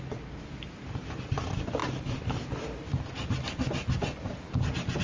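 A rubber eraser scrubbed back and forth over paper in quick, soft strokes, rubbing out pencil lines, with a short pause about half a second in.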